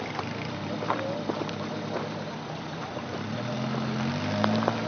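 Suzuki Samurai off-roader's engine running, its note rising as it revs up about three and a half seconds in, with scattered sharp clicks and knocks.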